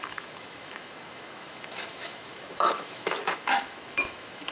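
A few sharp clinks and knocks of kitchenware against a glass bowl and worktop, with faint ticks near the start and a handful of louder separate knocks in the second half.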